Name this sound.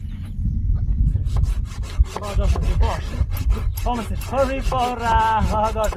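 wood rasping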